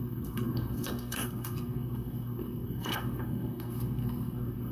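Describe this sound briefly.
Paper being cut out and handled by hand: scattered sharp clicks and light rustles.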